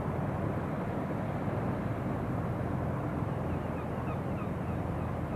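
Engine of a small fishing boat running steadily as it motors past, with the rush of its bow wash.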